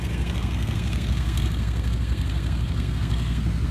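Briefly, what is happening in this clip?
Piston engine of a vintage propeller-driven warbird running at low power while it taxis: a steady low rumble with a slight rise and fall in pitch.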